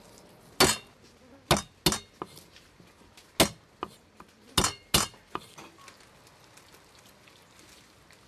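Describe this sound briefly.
Cleaver striking a thick round wooden chopping block.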